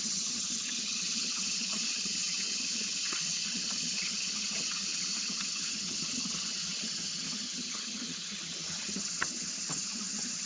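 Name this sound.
hiss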